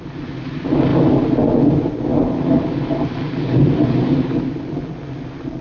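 Rolling thunder: a low rumble that swells about a second in, holds for a few seconds and dies away near the end.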